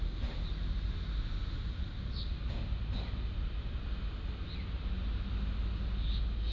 Near the railroad tracks, The train passes by, Bird calls
Changhua City, Changhua County, Taiwan